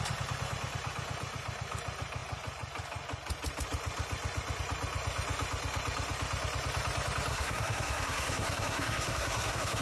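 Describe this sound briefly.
Kentavr MB 1010DE-6 walk-behind tractor's single-cylinder diesel engine running with a steady, rapid knocking beat as it pulls a loaded firewood trailer over snow.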